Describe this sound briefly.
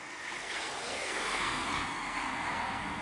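A small SUV driving past close by on a rain-soaked road, its tyres hissing through the water on the pavement.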